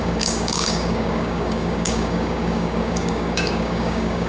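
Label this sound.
bottle cap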